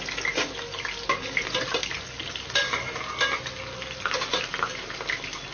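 Chopped onions sizzling in hot mustard oil in a pressure cooker, frying toward light golden brown, with irregular clicks and scrapes as a steel slotted spoon stirs them against the pot.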